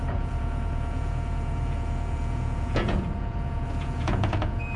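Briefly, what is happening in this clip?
Skid steer's diesel engine running steadily under load as its forks lift a dump truck box whose own hydraulics have failed, with a few metallic clicks and knocks.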